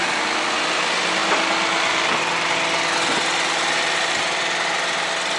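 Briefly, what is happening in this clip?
Diesel engine of a Ponsse forestry forwarder running as the machine drives slowly up onto a lowbed trailer, its engine note shifting up and down in steps.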